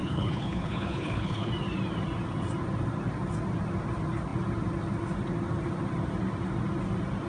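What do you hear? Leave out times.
A steady low hum of background room noise, with a few faint light clicks from angled body scissors snipping a foam tire insert.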